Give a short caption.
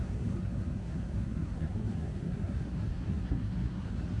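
Steady drone of a passenger ship's engine under way, mixed with rushing water from the wake.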